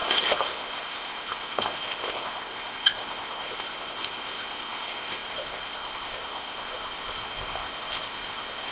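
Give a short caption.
Shallow rocky stream flowing steadily over stones, a constant babbling hiss, with a few short sharp clicks.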